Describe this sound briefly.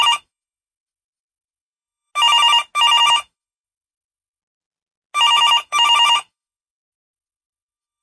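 Telephone ringing in a double-ring pattern.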